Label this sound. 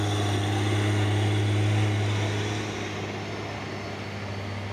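truck engine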